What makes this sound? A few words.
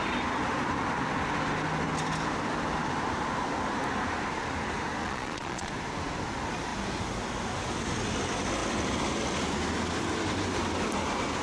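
ambulance siren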